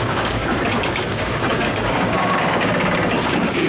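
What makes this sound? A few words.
steam train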